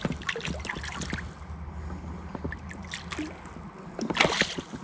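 Small splashes and sloshing of water as a hooked trout thrashes at the surface and is drawn into a landing net held in a shallow stream, with a louder flurry of splashing about four and a half seconds in as the fish goes into the net.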